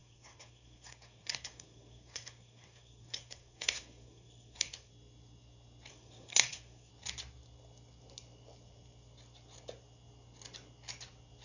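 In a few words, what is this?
scissors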